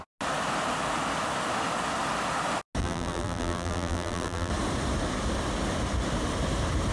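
Steady rushing of water, broken by two brief cuts to silence. From about three seconds in, water churns and splashes in the wake of a boat moving up a river, with wind buffeting the microphone as a deep rumble.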